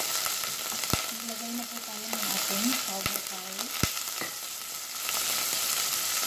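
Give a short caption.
Sliced onion, garlic and ginger sizzling steadily in hot oil in a stainless steel pot while being sautéed.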